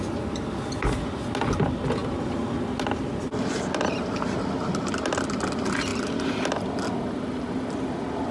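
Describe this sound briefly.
Fishing rod and reel worked on a boat while playing a hooked gar: irregular sharp clicks and knocks over a steady low rumble, with a few short high chirps.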